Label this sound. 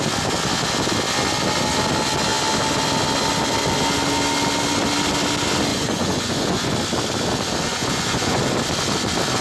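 motorcycle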